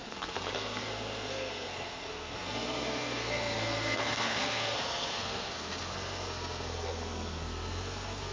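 Steady low engine hum, with one sharp click about four seconds in.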